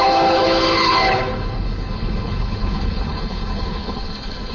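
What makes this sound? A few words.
freight train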